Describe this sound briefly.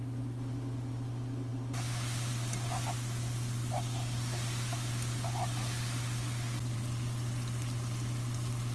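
A microwave oven running with a steady low hum.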